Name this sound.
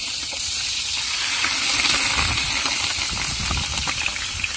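frying oil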